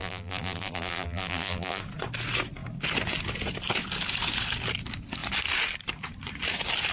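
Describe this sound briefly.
Paper and plastic wrapping being torn and crinkled by hand while a small parcel is unwrapped, with sharp clicks and taps now and then.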